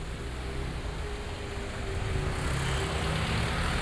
walking in the Street, Pedestrian, Traffic Sound, Motorcycle sound
Binaural recordings
Zoom H4n+ Soundman OKM II